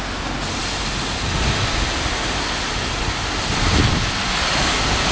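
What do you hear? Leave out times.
Aquarama Stargate S10 rollover car wash gantry applying the chemical pre-wash and alloy wheel product.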